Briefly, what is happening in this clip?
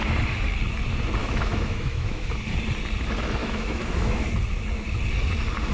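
Mountain bike riding down a dirt singletrack: a steady rush of wind on the microphone, mixed with tyres rolling over dirt and loose stones and scattered small knocks and rattles from the bike.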